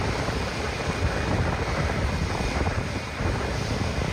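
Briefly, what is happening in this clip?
Jet airliner running on the ground.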